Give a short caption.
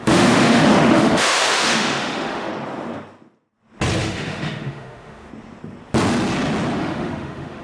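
Black Cat Neon Diablo 24 consumer fireworks cake firing aerial shells.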